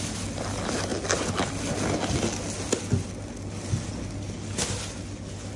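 Light handling noises, a few scattered small clicks and rustles, over a steady low hum.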